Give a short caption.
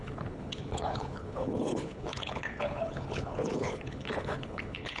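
Close-miked eating sounds: biting and chewing glazed beef bone marrow, with irregular wet mouth smacks and clicks. A metal spoon scrapes marrow out of the bone at times.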